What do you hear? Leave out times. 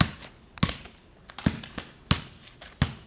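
Basketball being dribbled on pavement.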